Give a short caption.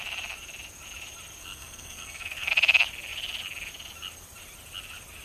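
A chorus of frogs calling continuously in a rice paddy.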